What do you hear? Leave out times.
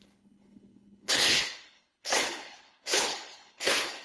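CYMA P90 airsoft electric gun (AEG) on a 9.6 V NiMH battery firing.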